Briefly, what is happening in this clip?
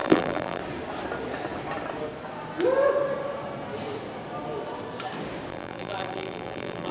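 Loaded barbell set back into the squat rack.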